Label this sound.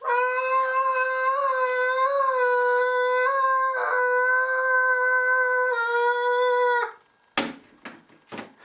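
telephone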